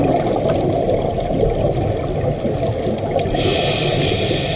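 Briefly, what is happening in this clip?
Scuba regulator breathing heard underwater through a camera housing.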